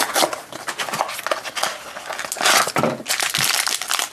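Foil blind bag being crinkled and torn open by hand, an irregular crackling rustle that gets louder about three seconds in.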